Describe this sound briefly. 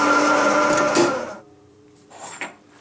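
Milling machine with a freshly sharpened end mill making a surfacing test cut in a metal block.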